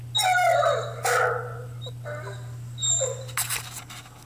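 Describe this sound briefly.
Great Dane crying and barking: a series of pitched, bending whines and barks.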